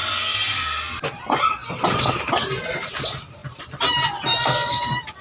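Hens clucking at a plastic feeder tray, with sharp taps of beaks pecking grain off the plastic and one longer drawn-out cluck near the end. It opens with about a second of steady hiss that cuts off abruptly.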